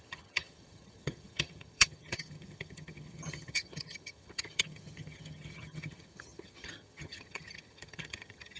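Small screwdriver taking tiny screws out of a multimeter's circuit board: light, scattered clicks and scrapes of the driver tip and screws, with parts handled on a silicone mat.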